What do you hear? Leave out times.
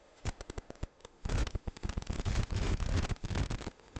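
Loud crackling static in irregular bursts from the analog FPV video receiver's audio channel as the signal breaks up.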